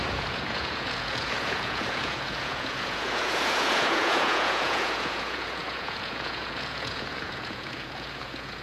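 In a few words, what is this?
wind and water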